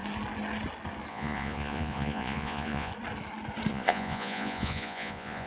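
Wind buffeting the microphone of a moving bicycle, an uneven low rumble, over a steady low hum, with a brief tick about four seconds in.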